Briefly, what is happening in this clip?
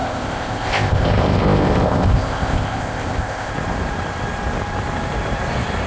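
Steady running noise of a moving CNG auto-rickshaw heard from inside its open cabin: engine drone mixed with wind and road noise.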